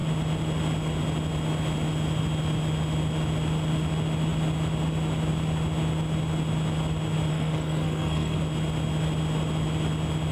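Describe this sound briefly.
Electric motor and propeller of a HobbyZone Super Cub RC plane with an E-flite Park 480 brushless motor, recorded on board in flight: a steady, loud drone that holds one pitch at cruise throttle, with wind rushing over the microphone.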